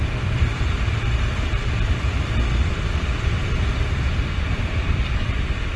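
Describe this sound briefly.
Honda CB motorcycle running at a steady cruising speed, heard from the rider's seat as an engine drone mixed with heavy wind rush on the microphone.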